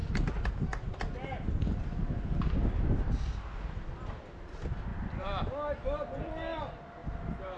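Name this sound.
voices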